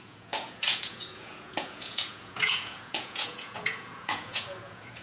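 A kitchen knife cutting small pieces off a peeled raw tapioca (cassava) root held in the hand: about a dozen sharp snaps at an uneven pace, two or three a second.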